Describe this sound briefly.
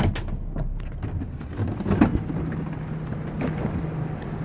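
A work van's door being opened and shut as someone climbs out: a string of clicks and clunks.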